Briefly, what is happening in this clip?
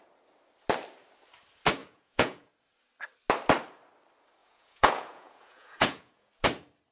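A chain of fuse-linked 'white spider' fireworks going off one after another: about two dozen sharp bangs, each with a short fading tail.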